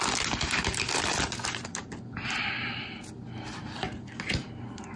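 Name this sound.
foil wrapper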